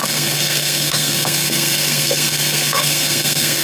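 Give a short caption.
Pork slices sizzling steadily on a ridged electric grill pan.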